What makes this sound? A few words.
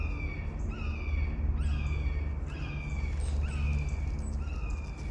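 bird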